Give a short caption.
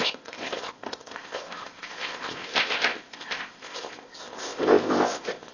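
A padded nylon carry bag for an infusion pump being closed and handled: a zip drawn in a series of short scraping pulls, with fabric rustling between them.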